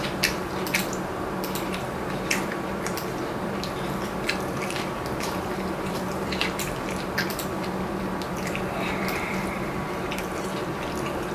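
A man chewing a mouthful of soft chicken sandwich: quiet wet chewing with scattered irregular mouth clicks, over a steady low hum.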